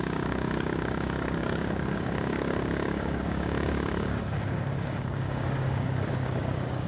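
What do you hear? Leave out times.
Honda H'Ness CB350's single-cylinder engine and exhaust under way.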